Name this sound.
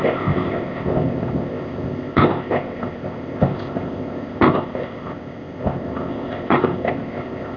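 fireworks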